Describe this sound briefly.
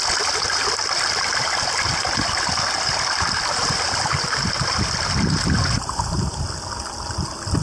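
Small flow of spring water trickling and running over rocks, a steady watery hiss.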